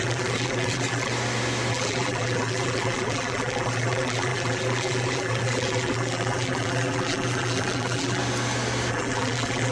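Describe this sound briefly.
Steady low electrical hum under an even, fan-like hiss.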